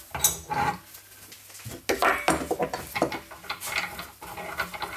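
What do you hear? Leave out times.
Irregular metal clicks and clanks as a 21 mm spanner turns the screw of a tie rod end puller, pressing a wheel stud out of its wheel hub, with the hub and tool being handled in between.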